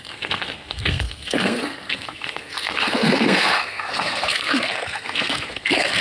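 A hooked toman (giant snakehead) thrashing at the surface against the line, splashing and slapping the water, loudest around the middle.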